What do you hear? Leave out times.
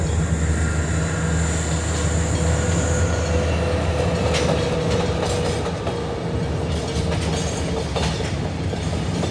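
Diesel-hauled freight train.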